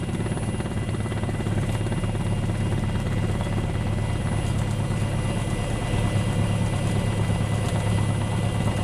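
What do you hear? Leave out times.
Cessna 172 Skyhawk's piston engine and propeller heard inside the cabin, running steadily at low power.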